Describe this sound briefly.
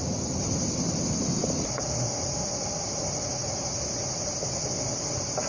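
Steady high-pitched chorus of insects.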